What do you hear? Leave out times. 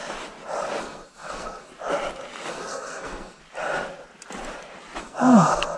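A hiker breathing hard.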